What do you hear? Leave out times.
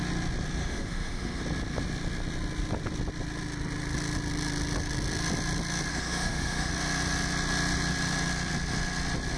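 A vehicle engine running steadily while on the move, with wind noise on the microphone.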